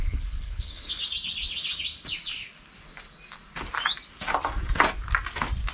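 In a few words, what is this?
bird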